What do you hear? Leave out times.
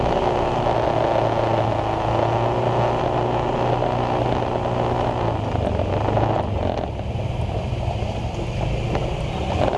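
Small motor scooter engine running as it rides along at low speed, its pitch rising and falling gently with the throttle.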